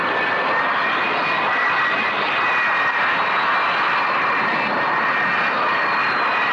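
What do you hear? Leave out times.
Jet aircraft engine running at high power: a steady roar with a high whine that wavers slightly, as during catapult hookup on a carrier flight deck.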